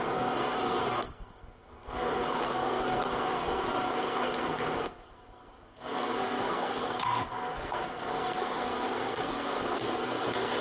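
Small squares of cheeseling dough frying in hot oil, a steady sizzle over the hum of the induction cooktop. The sound cuts out twice for under a second, and a few light metal clicks come about 7 s in, as the wire strainer touches the pan.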